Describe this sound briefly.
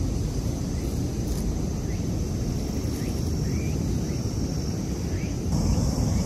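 Outdoor ambience: a steady high trill of insects over a low, even rumble.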